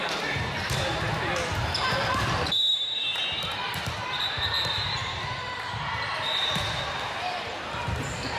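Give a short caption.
Echoing sports-hall ambience during a volleyball match: voices of players and spectators talking and calling, with scattered thuds of the ball being hit and bounced on the court.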